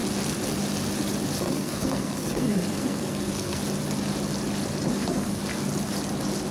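Sweet potato halwa (grated sweet potato with sugar, milk and ghee) sizzling steadily in a pan on a low flame as the sugar melts in, stirred with a spatula, with a few light scrapes of the spatula on the pan.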